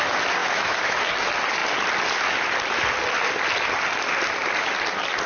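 Audience applauding: dense, steady clapping that eases off near the end.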